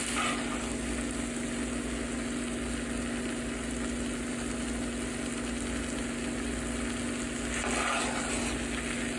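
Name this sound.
frying rice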